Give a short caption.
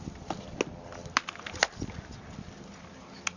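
Baseball practice sounds: about a dozen sharp knocks and pops, scattered irregularly, over a steady low rumble.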